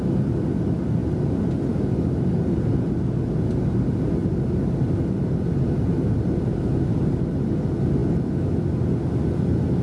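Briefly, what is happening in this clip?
Steady cabin noise of a Boeing 737-700 in flight: the CFM56-7B jet engines and the airflow over the fuselage make a low, even rumble with a faint steady whine above it.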